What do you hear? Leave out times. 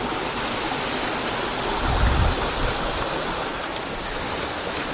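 Creek water running steadily over a small waterfall.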